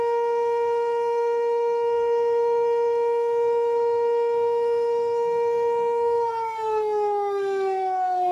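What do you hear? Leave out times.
American Signal Corporation T-128 tornado siren sounding a wail.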